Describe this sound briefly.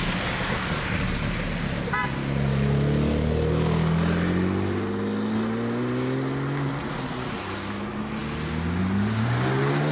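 Porsche 992 Turbo S twin-turbo flat-six with an Akrapovic titanium exhaust, accelerating hard several times. Each run climbs in pitch and drops back at quick upshifts.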